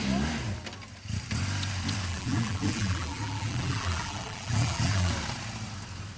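BMW R 1200 GS motorcycle's flat-twin boxer engine revving up and down in repeated throttle blips as the bike is ridden slowly over rough dirt. It grows quieter near the end as the bike moves past.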